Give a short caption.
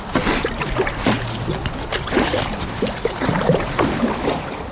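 Paddle strokes on an inflatable stand-up paddle board, with splashes and knocks of the paddle.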